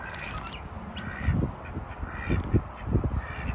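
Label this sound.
duck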